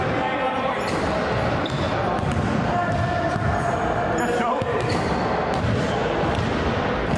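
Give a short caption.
Basketballs bouncing on a hardwood gym floor and dunks on the rim, with players' voices and shouts, all echoing in a large gym.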